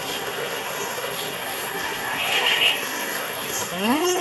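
Small birds chirping faintly over a steady background hiss, with a short chirpy burst around the middle. Near the end comes a brief voice-like hum that rises, holds and falls.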